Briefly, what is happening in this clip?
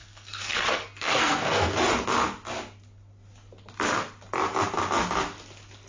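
Plastic protective wrap crinkling and rustling in several loud bursts as it is pulled off a scooter footboard.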